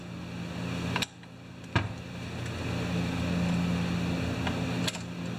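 A steady machine hum, like a shop fan or heater, with a few sharp metallic clicks of a nut driver and screwdriver working screws on the chainsaw's metal housing.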